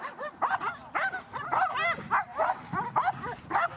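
Belgian Malinois barking rapidly and without a break, about three to four short, high-pitched barks a second.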